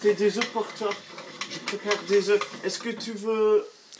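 A high-pitched voice talking softly throughout, its words not made out.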